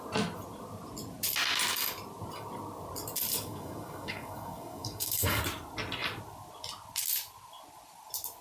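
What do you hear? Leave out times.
K'nex plastic rods and connectors clicking and snapping together as they are handled and fitted, a run of irregular sharp clicks and small rattles.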